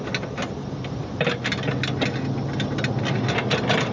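Sailboat steering chain and wire cable clinking and rattling in the wheel pedestal as the cable is pulled through, many quick irregular clicks that grow busier about one and a half seconds in. A steady low hum runs underneath.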